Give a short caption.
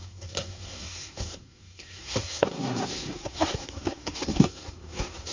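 Cardboard shipping box being opened by hand and paperboard gift boxes slid and lifted out of it: irregular rustling, scraping and tapping.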